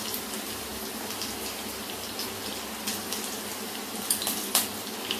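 Bara (lentil fritters) deep-frying in hot oil in a cast-iron kadai: a steady bubbling sizzle with scattered pops and crackles.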